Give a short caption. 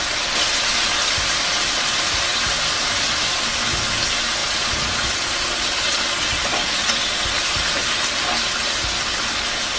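Thin slices of marinated beef sizzling steadily in a frying pan, gradually easing a little. A few light clicks come from metal tongs against the pan as the slices are turned.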